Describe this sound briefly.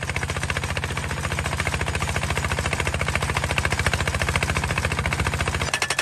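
Homemade hydraulic post-driving hammer pounding a steel fence post with rapid repeated blows, powered by a D15 single-cylinder diesel engine running underneath.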